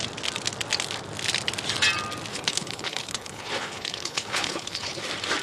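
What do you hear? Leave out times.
Wood fire crackling in the firebox of a wood-fired pottery kiln, with many irregular sharp pops and snaps.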